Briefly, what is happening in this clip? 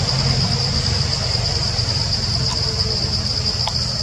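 Cicadas buzzing in one high, unbroken drone.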